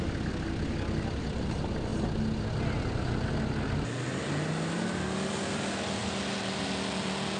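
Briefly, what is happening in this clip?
A four-wheel-drive vehicle's engine runs at steady revs with a low rumble.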